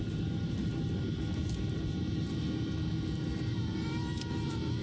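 Airliner's jet engines at takeoff thrust, with the wheels rumbling on the runway, heard from inside the cabin during the takeoff roll. Loud and steady.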